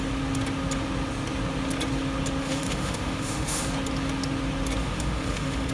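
Computer mouse clicking now and then, light irregular clicks over a steady low hum, with a brief soft rustle just before three and a half seconds in.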